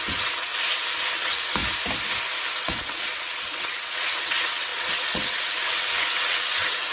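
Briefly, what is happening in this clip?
Chicken, bok choy and onion sizzling in a hot nonstick frying pan as they are stir-fried with a wooden spatula.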